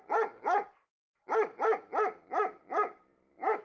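A dog barking in quick, even runs of about three barks a second, breaking off briefly about a second in.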